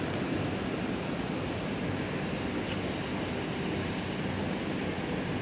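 Steady noise of factory machinery running, with a faint high whine coming in partway through.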